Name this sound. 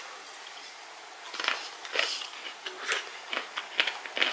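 chewing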